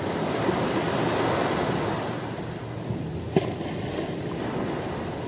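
Ocean surf washing on a shore, a steady rushing hiss that swells a little and then eases. A single brief click sounds a little past halfway.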